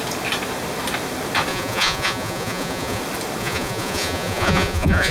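Light clicks and taps of plastic and small metal laptop parts being handled and fitted, a few scattered at first, then a cluster of louder knocks and thumps near the end.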